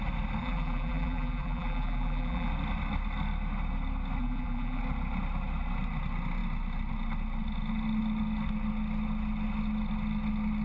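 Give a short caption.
Harley-Davidson Road King motorcycle's V-twin engine running at steady highway cruising speed, mixed with heavy wind and road noise.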